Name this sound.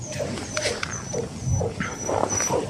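puppy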